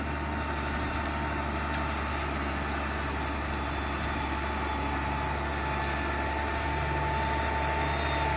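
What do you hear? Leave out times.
New Holland T6050 tractor's diesel engine running steadily under load while pulling a 4-furrow Kverneland reversible plough through the soil.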